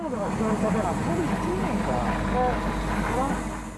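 Steady low machinery rumble with indistinct voices talking in the background.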